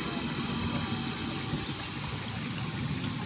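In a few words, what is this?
cow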